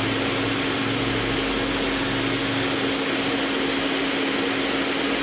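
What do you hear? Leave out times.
Handheld hair dryer running steadily: a constant rush of air with a steady hum.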